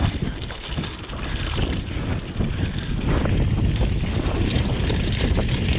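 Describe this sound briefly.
Mountain bike ridden fast over rough dirt singletrack: a steady rumble of tyres and wind buffeting the camera microphone, with frequent knocks and rattles as the bike hits bumps and rocks.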